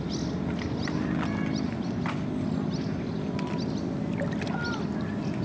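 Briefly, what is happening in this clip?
Shallow river water sloshing and splashing around legs wading through it, with scattered light clicks. A faint low droning hum comes and goes underneath.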